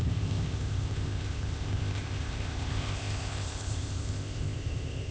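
Motor vehicle engine running at a steady low hum while driving along a dirt track.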